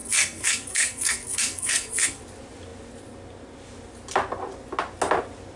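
Hand-twisted pepper grinder grinding pepper over a bowl: about eight quick rasping twists, roughly four a second. A few more scraping clicks follow about four seconds in.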